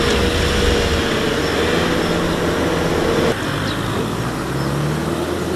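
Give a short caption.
Kubota M6040 tractor's diesel engine running while pulling a trailer loaded with rice sacks, its pitch rising and falling again and again as the load and throttle change. A few short high chirps sound over it.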